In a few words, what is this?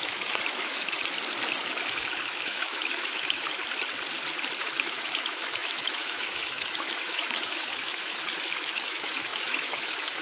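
creek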